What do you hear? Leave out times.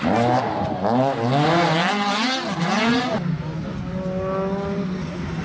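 Rally cars passing one after another on a stage, their engines revving hard and falling away repeatedly as they change gear and brake for corners.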